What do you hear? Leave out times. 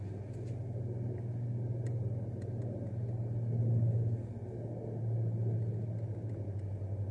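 A steady low rumble, with a few faint scrapes of a Bark River Bravo Crusader knife blade shaving thin curls off a dry stick.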